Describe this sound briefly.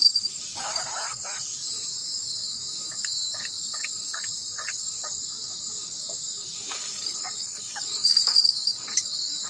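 Steady high-pitched chorus of night insects.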